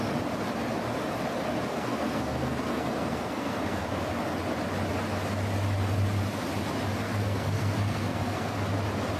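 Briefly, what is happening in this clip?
Steady rush of flowing creek water mixed with falling rain.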